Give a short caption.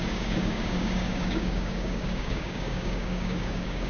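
Steady noise heard inside a moving car: tyres hissing on a wet road under a low, even engine hum.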